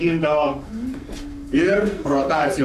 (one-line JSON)
{"title": "Lithuania, Dusetos, talk about beer making", "date": "2011-05-16 15:30:00", "description": "Brewer R. Cizas speaks about bear making process", "latitude": "55.76", "longitude": "25.84", "altitude": "105", "timezone": "Europe/Vilnius"}